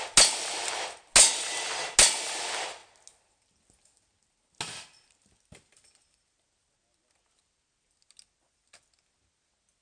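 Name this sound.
gunshot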